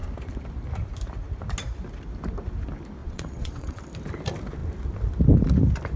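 Bicycle rolling along a wooden plank boardwalk: irregular clicks and knocks as the tyres cross the boards, over a low rumble that grows louder about five and a half seconds in.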